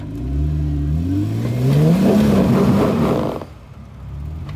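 Jeep Wrangler Rubicon's engine revving hard under throttle as it pushes the Jeep up a rock ledge, rising in pitch for about three seconds, then cutting back suddenly to idle.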